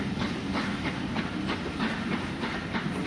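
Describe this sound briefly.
Steam locomotive pulling a train away.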